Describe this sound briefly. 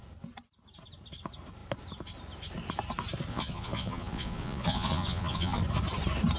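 Small songbirds calling: many rapid high chips and short twittering phrases with a few thin whistled notes, over a steady low rumble.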